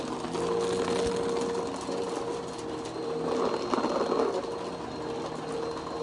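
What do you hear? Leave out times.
Bagless upright vacuum cleaner running steadily on carpet with a high motor whine.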